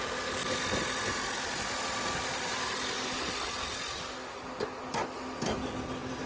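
Steady low background noise with a faint hum, and three short sharp clicks or taps a little past the middle.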